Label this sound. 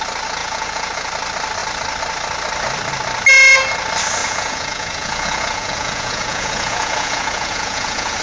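truck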